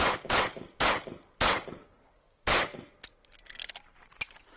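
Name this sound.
pistol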